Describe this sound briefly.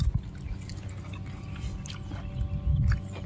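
Someone chewing crispy deep-fried potato chips.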